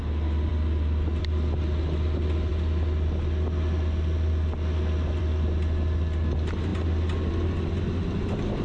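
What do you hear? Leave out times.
Willys flat-fender Jeep's four-cylinder engine running steadily under way, with wind buffeting the microphone.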